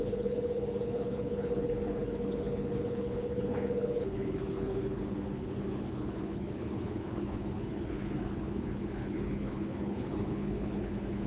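Steady mechanical hum of an engine or motor running, with a low droning note. Its pitch steps down a little about four seconds in.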